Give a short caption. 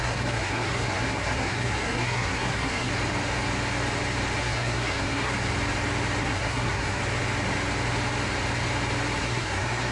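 Steady, even hiss of white and pink noise with a constant low hum underneath.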